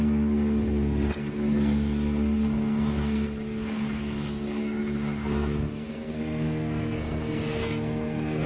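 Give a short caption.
Vehicle engine running steadily with wind and road noise.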